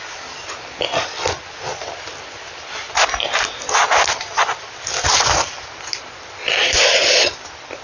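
Rustling and light clicks of toy figures and a fabric-dressed doll being handled and moved about on a bedspread, with a longer rustle near the end.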